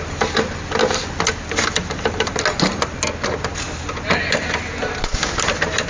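Irregular light clicks and taps of plastic and metal parts being handled on a hand push seeder's clear plastic seed box, with one louder dull bump about five seconds in.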